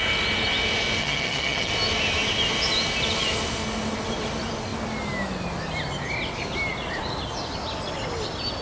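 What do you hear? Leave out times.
Compass Chronos 700 electric RC helicopter's motor and rotor whining steadily.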